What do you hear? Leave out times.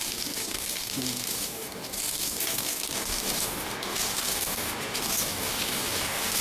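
Water running from the chrome lever faucet of a Drought Master water-generator barrel, a steady splashing stream.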